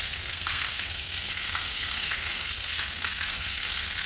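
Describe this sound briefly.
Steady rain falling, a dense crackling hiss, with water running off the edge of a barrel tile roof in streams; a steady low rumble sits underneath.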